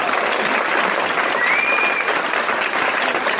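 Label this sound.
audience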